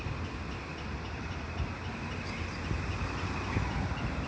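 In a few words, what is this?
truck engine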